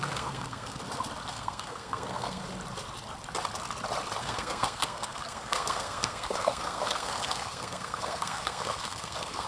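Water splashing and slapping as a crowd of large fish thrash at the surface, feeding on thrown bread: many small irregular splashes over a steady watery wash.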